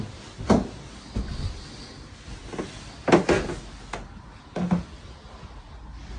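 A few irregular soft thumps and knocks from footsteps on a carpeted landing and a handheld phone being moved, with a louder cluster about three seconds in.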